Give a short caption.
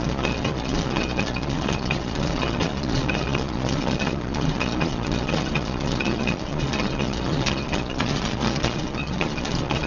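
Small square baler working hay behind a tractor, its plunger and feed mechanism clattering and knocking over the engine.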